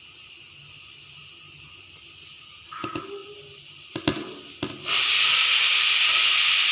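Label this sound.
hiss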